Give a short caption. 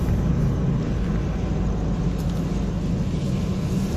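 Road noise inside a moving car on a wet road.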